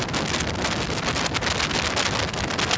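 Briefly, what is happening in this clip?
Steady wind noise buffeting the microphone of a motorcycle cruising at about 90 km/h, with the bike's engine running underneath.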